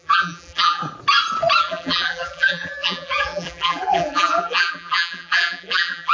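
A 5-week-old pitsky (husky–pit bull mix) puppy barking and yipping over and over, about two to three short high-pitched yaps a second without a break, in protest at being kept inside to wait while her siblings eat.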